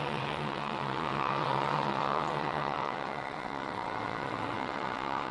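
Northern Class 195 diesel multiple unit approaching through the station: a steady diesel engine hum mixed with the running noise of wheels on rail, which swells about two seconds in.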